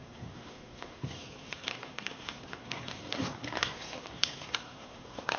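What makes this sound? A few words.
paper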